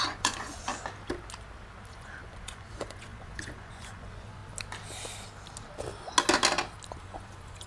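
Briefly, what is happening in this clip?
Close-miked eating: bites and chewing of crispy fried chicken and rice, with scattered clicks of a plastic spoon on a plate, in short separate bursts.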